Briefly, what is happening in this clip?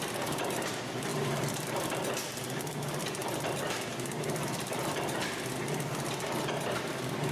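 CCP HP-600F automatic horizontal pillow packing machine running.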